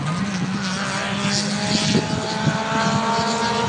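Saab 93F's three-cylinder two-stroke engine running on the track, its pitch jumping up just after the start and then climbing slowly as it accelerates, with a few gusts of wind on the microphone.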